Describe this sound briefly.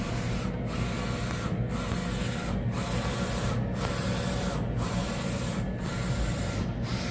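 Roland SOLJET PRO III XC-540MT wide-format inkjet printer printing.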